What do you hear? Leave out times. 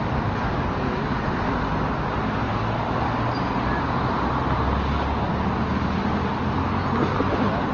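Steady road traffic noise with a low engine hum, with faint voices in the background.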